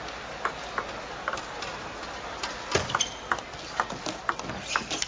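Table tennis ball clicking off rackets and the table. A few spaced clicks come first, then a fast rally of hits from about two and a half seconds in.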